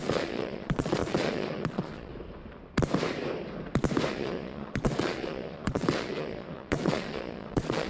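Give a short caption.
Night Owl Fireworks NO-100X-D003 firework going off.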